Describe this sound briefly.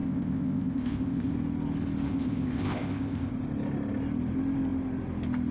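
Bus ENL70 driving along, heard from inside the saloon: a steady engine drone with a constant low hum that wavers only slightly in pitch, over even road noise.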